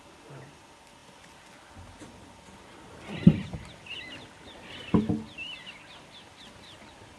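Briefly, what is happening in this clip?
Birds chirping in short bursts of quick notes.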